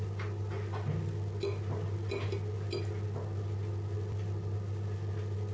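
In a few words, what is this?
fork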